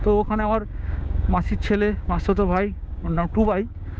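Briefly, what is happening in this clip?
A man talking while riding, over the steady low running of a Yamaha motorcycle's engine and road noise.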